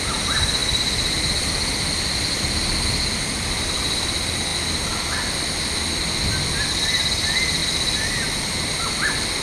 200縣道30K, Manzhou Township - Mountain path
Various bird calls, wind sound, Insect noise, Cicadas cry, traffic sound, Next to the road in the mountains
Zoom H2n MS+XY